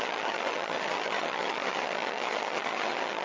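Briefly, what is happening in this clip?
Heavy rain falling on wet ground: a steady, even hiss.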